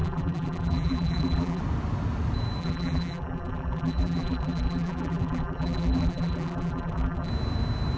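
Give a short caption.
Diesel engine of a compact excavator running under load as it digs, a steady low rumble.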